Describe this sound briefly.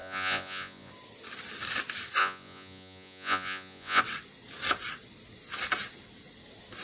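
Kitchen knife chopping an onion on a plastic cutting board.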